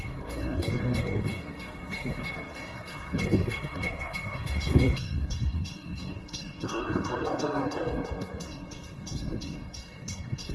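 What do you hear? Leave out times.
Horn of an approaching Amtrak Acela Express sounding two long blasts, a short one and a final long one.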